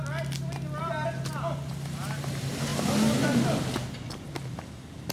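Jeep engine running steadily at low revs, heard at a distance. A rush of hissy noise swells and fades about three and a half seconds in.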